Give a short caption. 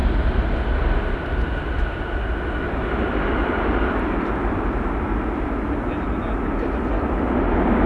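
Jet noise from a Boeing C-17 Globemaster III's four Pratt & Whitney F117 turbofans as it touches down and rolls out on the runway.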